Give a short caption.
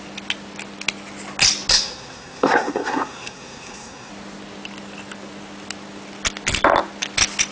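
Plastic clicks and short scraping rattles as a bent wire is worked inside a plastic clothing security tag to release its pin. The clicks are scattered.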